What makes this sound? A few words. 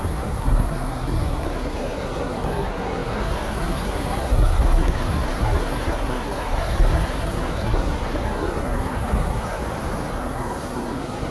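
wind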